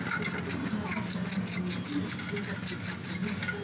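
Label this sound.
paintbrush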